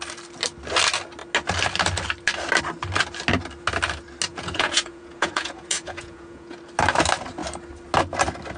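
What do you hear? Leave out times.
Irregular clatter, clicks and rustling of unpacking: cardboard packaging handled, hard plastic tool cases unlatched and opened, and tools, paper and plastic bags moved about and set down on a wooden desk.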